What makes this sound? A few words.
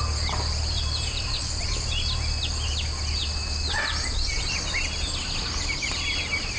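rooster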